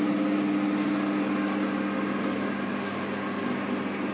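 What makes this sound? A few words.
microwave oven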